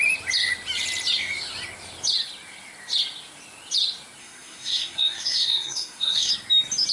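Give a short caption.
Small garden songbirds chirping and twittering, many short sharp calls in quick succession mixed with warbling phrases.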